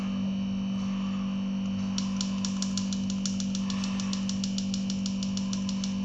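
Rapid, even clicking from a vape mod being adjusted in the hands, about eight small clicks a second for some four seconds. A steady low electrical hum runs underneath.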